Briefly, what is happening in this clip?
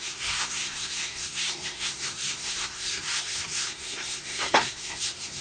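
A whiteboard eraser rubbing across a whiteboard, faint and scratchy, with a few light knocks.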